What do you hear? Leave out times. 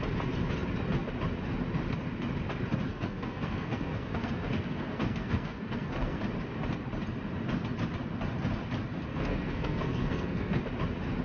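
Train running along the track: a steady rumble with the wheels clicking over the rail joints.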